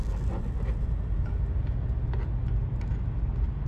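Steady low rumble of a vehicle engine, with a few light clinks of a metal spoon against a cooking pot.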